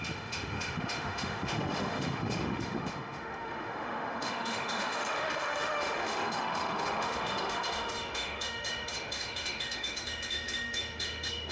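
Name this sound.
crossing bell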